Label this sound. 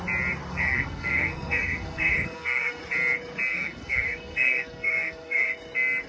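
warning beeper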